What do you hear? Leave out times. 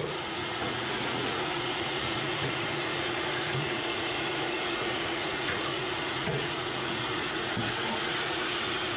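Shop vac running steadily, its hose nozzle sucking wood-pellet ash and dust out of a pellet grill's fire pot and barrel. Irregular small knocks and rattles come through the steady rush of air.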